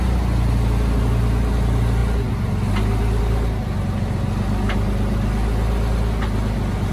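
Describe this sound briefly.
Heavy diesel engine of earthmoving machinery running steadily, its note stepping up and down several times.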